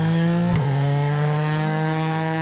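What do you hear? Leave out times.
Rally car engine accelerating hard.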